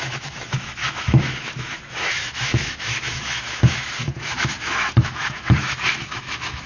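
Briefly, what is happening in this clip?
Paper towel damp with rubbing alcohol rubbed and scrubbed over an AR-15's receiver and barrel, degreasing the metal before painting. The rubbing is continuous, with a few soft knocks scattered through it.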